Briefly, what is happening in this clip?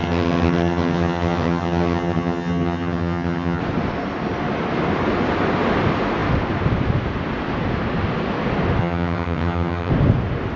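Steady wind rushing over the microphone of a camera riding along on a moving bicycle, an even noise with a few small bumps.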